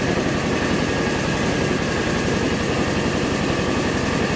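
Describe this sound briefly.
A mobile rice mill's engine running, first at idle with rapid even pulses.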